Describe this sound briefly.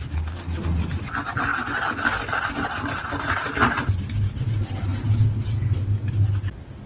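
Old steel scissors being scrubbed by hand to clear the loosened rust after an electrolysis bath.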